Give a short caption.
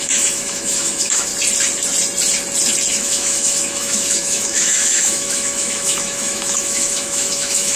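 A metal fork and knife clink sharply against a baking dish a few times, over a steady background hiss.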